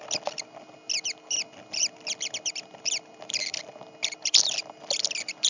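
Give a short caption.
Stylus nib scratching across a drawing tablet in quick short strokes that come in dense bunches with pauses between them, over a steady low hum.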